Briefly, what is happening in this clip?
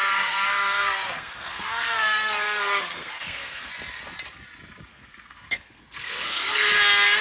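Electric hoof trimmer cutting down a mule's overgrown hoof horn. Its motor's pitch sags under load and recovers again and again as it takes pass after pass.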